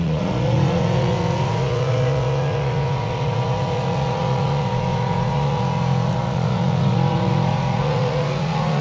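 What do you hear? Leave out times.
Ford F-250 4x4 pickup engine under full load pulling a weight-transfer sled.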